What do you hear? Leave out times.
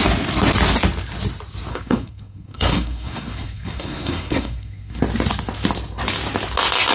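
Cardboard parcel being cut open: a utility knife slitting the plastic packing tape, tape tearing and cardboard flaps crinkling and scraping, in irregular bursts with short pauses.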